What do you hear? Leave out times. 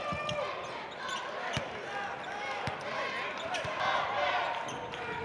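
Basketball bouncing on a hardwood court, a scatter of sharp knocks, over the voices of players and crowd in a gymnasium.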